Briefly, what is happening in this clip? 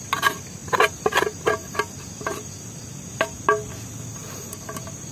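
Spoon scraping and knocking against a metal camping cook pot while fried rice is served out of it.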